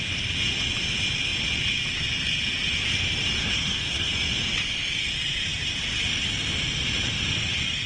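Rush of wind over the microphone with a steady high whine from the zip-line trolley's pulleys running fast along the steel cable.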